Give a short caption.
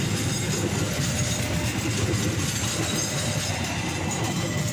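Argo Cheribon passenger train's coaches rolling past at close range.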